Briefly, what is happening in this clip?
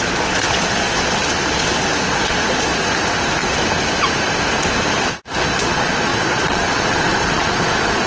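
Pot of water at a boil, bubbling with a steady hiss, with scattered clicks and plops as potato gnocchi are dropped in. Before that, a few quiet taps of a fork on a wooden cutting board while the gnocchi are shaped.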